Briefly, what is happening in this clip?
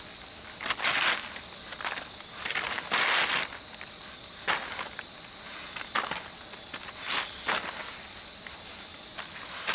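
Wet clay being scooped by hand and dropped into a plastic trash bag, scattered short thuds and rustles over a steady high insect buzz.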